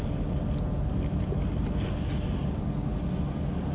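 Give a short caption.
Boat motor running steadily: a low, even hum with a few held tones and no change in speed.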